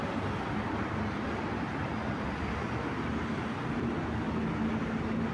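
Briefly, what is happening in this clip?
Metro train approaching the station.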